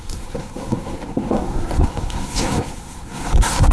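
Large cardboard shipping box being lifted and handled, with rustling and several dull thumps, the loudest about two seconds in and near the end, as the box and her hands knock against the microphone.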